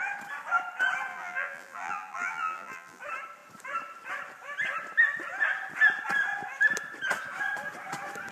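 A pack of hounds baying and bawling in chorus on a run, many voices overlapping in a steady stream of short calls.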